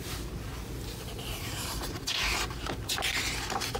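A page of a hardcover picture book being turned by hand: after a near-quiet start, faint paper rustling and sliding begins a little past halfway, with a few soft clicks near the end.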